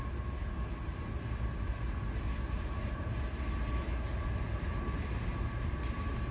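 Steady road and wind noise inside a car driving at highway speed, with a deep rumble and a faint steady whine.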